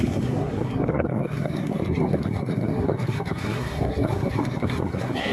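Motorcycle engine running steadily at cruising speed, with wind buffeting the microphone.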